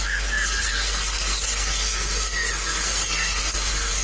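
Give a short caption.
Forest ambience: a steady hiss over a low rumble.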